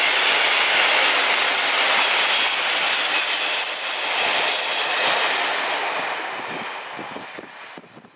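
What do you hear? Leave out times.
Steam locomotive 18 201 and its passenger coaches passing close by, a loud, steady rush of engine and rolling wheels with the coaches clattering over the rails.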